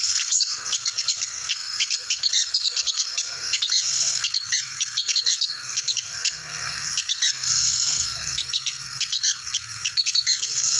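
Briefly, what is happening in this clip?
Olive-backed sunbird (sogon) giving its rapid, high-pitched twittering 'ngriwik' chatter, a continuous fast run of chirps used as a lure call to provoke other sogon birds into answering.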